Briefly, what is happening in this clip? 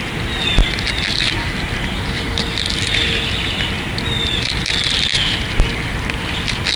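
Small birds chirping in short, scattered calls over a steady outdoor hiss, with faint patter and tearing from a juvenile bald eagle picking at fish in the nest.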